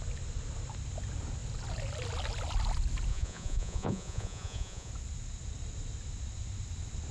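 A kayak moving on a pond: water swishing around the hull and paddle, with one sharp knock against the kayak about three and a half seconds in, as a downed Canada goose is hauled aboard.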